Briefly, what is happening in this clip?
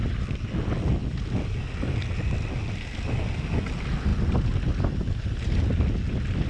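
Wind buffeting the bike-mounted camera's microphone as a mountain bike rides fast down a dirt trail, with the steady rumble of the tyres on dirt and frequent clicks and rattles from the bike over bumps.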